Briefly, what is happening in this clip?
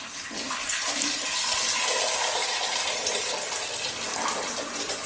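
Hot water poured into a cooking pot.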